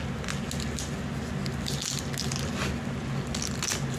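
Crab-leg shells being cracked and snapped apart by hand: a scatter of short, sharp cracks and crunches, the loudest near the end.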